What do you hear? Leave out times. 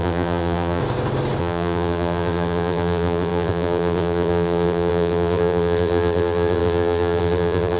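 Dodge M37's flathead inline-six running steadily at high revs under load as the truck accelerates from about 46 to 51 mph, heard from inside the open, bare-metal cab.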